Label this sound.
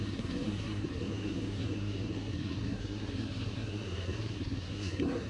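motorcycle engine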